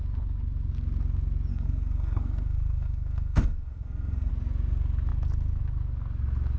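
A car engine idling with a steady low rumble, and a single sharp knock a little past halfway through.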